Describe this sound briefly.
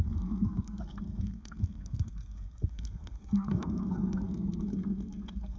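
Water heard underwater while snorkeling: a muffled low rumble and gurgling that swells and fades, with faint crackling clicks throughout.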